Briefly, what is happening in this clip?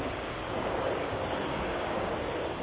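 Steady rushing and splashing of water in an indoor swimming pool, from swimmers moving through the lanes.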